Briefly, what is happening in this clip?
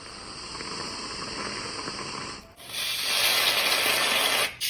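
Aerosol can of whipped cream spraying.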